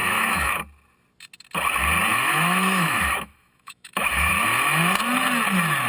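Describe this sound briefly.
RC model boat's 3D-printed jet drive running at a steady speed with water rushing past.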